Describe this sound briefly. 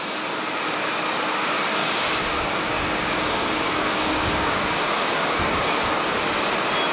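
Jet engines of a twin-engine Boeing 767 airliner at takeoff thrust during the takeoff roll.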